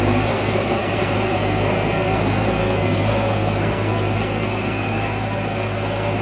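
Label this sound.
bulldozer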